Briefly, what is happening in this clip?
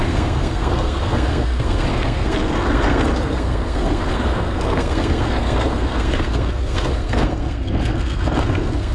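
Wind buffeting the microphone of a handlebar-mounted action camera as a mountain bike rolls fast over a dirt trail, with tyre rumble and scattered knocks and rattles from the bike over bumps.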